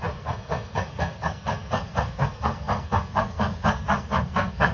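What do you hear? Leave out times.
BR Standard Class 4MT 4-6-0 steam locomotive 75014 Braveheart working a train, its exhaust beating in a steady, even rhythm that grows louder as it approaches.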